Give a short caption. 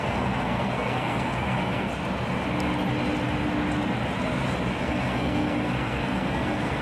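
An engine running steadily under a loud, even rushing noise.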